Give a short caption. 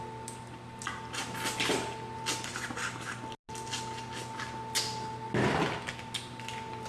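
Boiled shellfish shells (crawfish, crab legs) cracked and peeled by hand, in short crackling clicks and scrapes that come in scattered bursts.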